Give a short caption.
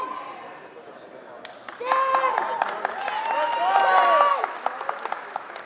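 A boy's loud, held kiai shouts while performing a karate form.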